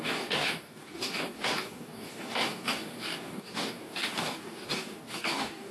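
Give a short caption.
Nunchucks being swung and caught by hand: irregular sharp knocks and clacks from the sticks and their chain, some louder than others.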